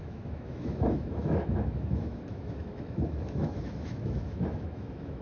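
Inside a moving passenger train's carriage: a steady low running rumble, with the wheels clacking irregularly on the track and a louder knock about a second in.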